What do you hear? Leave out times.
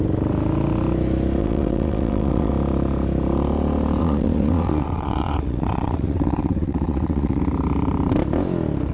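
Yamaha Raptor 700R sport quad's single-cylinder four-stroke engine running under riding load, its pitch rising and falling as the throttle is worked, with clatter and knocks from the machine over the rough dirt trail.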